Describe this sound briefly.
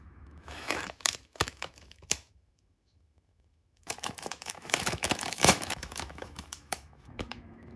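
Foil-lined potato chip bag crinkling in four bursts as it is handled and torn open.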